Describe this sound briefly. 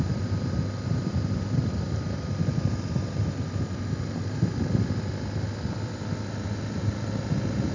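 Motorcycle under way.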